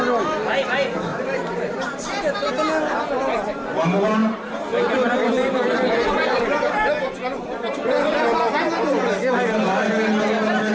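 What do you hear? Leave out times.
Several men talking over one another in a crowded room, one voice carried by a handheld microphone.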